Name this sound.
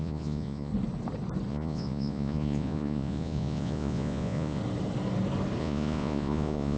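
motorcycle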